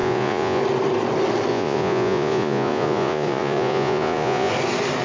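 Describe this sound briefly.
A pack of asphalt modified race cars running at racing speed on a short oval, their V8 engines blending into one continuous drone. Several times single cars pass close, each swelling louder with its engine note sliding in pitch.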